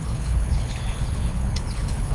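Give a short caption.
Scattered short bird chirps over a low steady rumble from a handheld phone carried on a walk.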